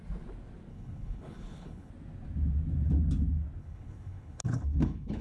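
Handling of a desktop PC case as its side panel is taken off: a low rumble for about a second midway, then several sharp clicks and knocks near the end.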